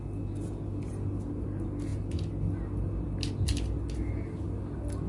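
Pastry brush stroking beaten egg yolk onto raw samosa dough, a string of faint soft brushing and dabbing sounds over a steady low hum.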